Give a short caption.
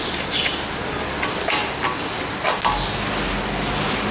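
A few sharp metallic clicks and clinks from an open-end wrench and the loosened timing-belt tensioner roller being handled.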